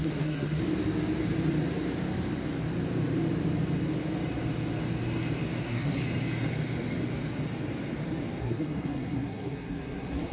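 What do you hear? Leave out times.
PKP Intercity SU4220 diesel locomotive, a rebuilt SM42, working under power as it pulls away.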